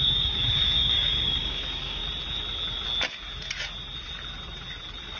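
An alarm sounds one steady, unbroken high-pitched tone over a low rumbling noise. The rumble drops off about halfway through, and there are a few sharp clicks.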